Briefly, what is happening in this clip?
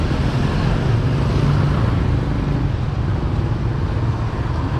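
Street traffic noise: a steady wash of passing vehicles and engines.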